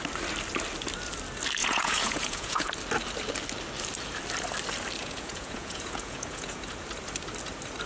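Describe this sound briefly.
Bare hands digging and scooping wet mud from a hole: scattered squelches, wet slaps and small splashes.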